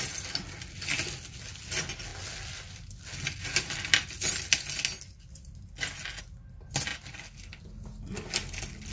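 Small metal jewelry pieces jingling and clinking together as they are rummaged through and handled, in irregular light clinks.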